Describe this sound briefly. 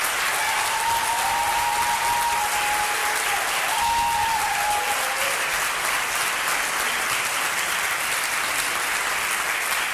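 Theatre audience applauding: after a brief hush the clapping breaks out suddenly and stays steady and loud.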